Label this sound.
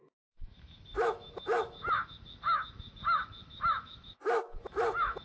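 crow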